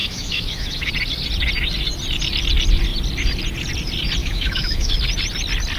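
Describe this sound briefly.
Lark singing.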